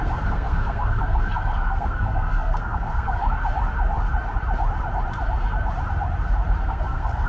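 Emergency-vehicle siren in a fast warbling yelp, about four to five sweeps a second, fading away near the end, over a steady low rumble.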